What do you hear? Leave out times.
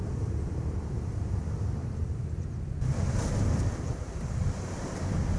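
Wind buffeting the microphone: a steady low rumble with no clear engine note.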